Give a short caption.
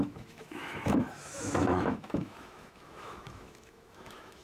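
Wooden beehive parts knocking as they are handled, a few separate knocks, with a short voice-like sound in between.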